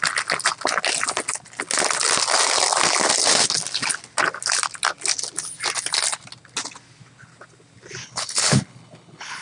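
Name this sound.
plastic wrap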